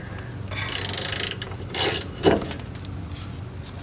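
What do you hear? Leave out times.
Ratchet wrench clicking as it turns out the bolts holding a drum-brake wheel cylinder to the backing plate, with a couple of sharper knocks.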